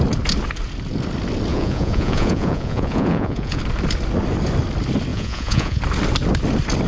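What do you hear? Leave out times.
Commencal V4.2 downhill mountain bike descending a rough trail: wind buffets the camera microphone over a steady rush of tyres on dirt and rock, broken by frequent sharp clacks and knocks from the chain, suspension and wheels striking rocks and roots.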